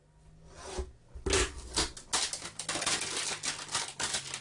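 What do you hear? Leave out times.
A trading-card hanger box and its wrapped packs being torn open by hand.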